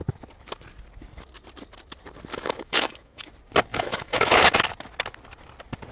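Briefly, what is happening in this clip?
Irregular clicks, knocks and clatter of hard plastic shell pieces being handled and fitted together, with bursts of rustling and crinkling from cardboard and paper.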